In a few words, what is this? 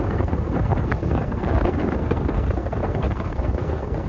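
wind noise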